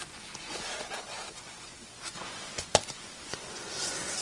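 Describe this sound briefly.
Pages of a book being turned and handled: soft paper rustles and light taps.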